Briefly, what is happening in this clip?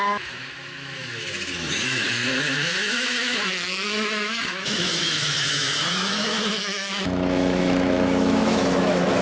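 World Rally Cars' 1.6-litre turbocharged four-cylinder engines revving hard as the cars pass one after another, the note rising and falling through gear changes and lifts. The sound switches abruptly from one car to the next several times.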